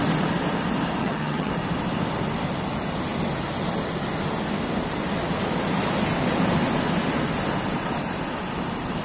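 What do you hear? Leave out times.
Small waves washing and breaking against shoreline rocks.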